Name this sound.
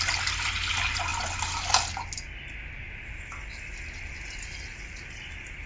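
water pouring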